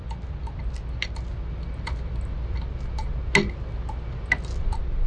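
A small foam paint roller worked back and forth over a rudder's surface, its wire frame giving off irregular light ticks and short squeaks, the sharpest a little before three and a half seconds in, over a steady low rumble.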